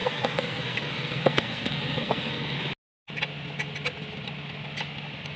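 A steady mechanical hum with light clicks and taps scattered through it, broken by two short silent gaps.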